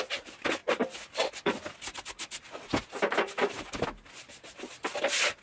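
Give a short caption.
Rustling, scraping and light clatter of papers and small objects being picked up and sorted by gloved hands: many short, irregular handling noises.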